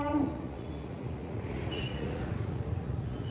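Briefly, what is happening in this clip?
Street traffic: a steady rumble of vehicle engines and road noise.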